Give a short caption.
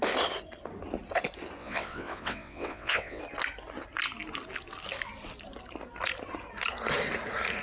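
A person chewing and biting mouthfuls of fried pork and rice, eaten by hand, with many sharp irregular mouth clicks.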